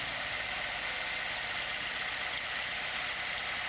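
Ford Model T four-cylinder engine idling steadily with an even, fast chugging beat.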